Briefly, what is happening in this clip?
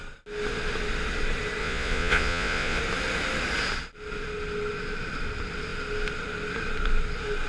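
Kawasaki Ninja 300 parallel-twin engine running under way, its pitch rising as it revs through the gears, with wind rush.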